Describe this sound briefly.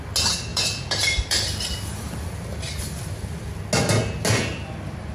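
Metal spoon clinking and scraping against a stainless steel wok while scooping out stir-fried noodles.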